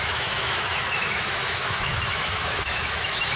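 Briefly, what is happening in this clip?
Outdoor wildlife ambience.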